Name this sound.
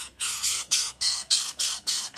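coucal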